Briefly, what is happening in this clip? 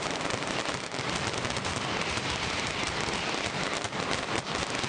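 Mascletà: a dense, unbroken barrage of ground firecrackers (masclets) going off in rapid succession, loud and continuous with no gaps.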